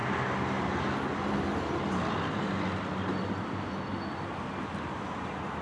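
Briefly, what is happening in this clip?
Freight cars of a passing train rolling by with a steady rumble and wheel clatter.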